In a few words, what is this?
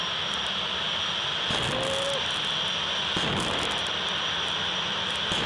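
jet engine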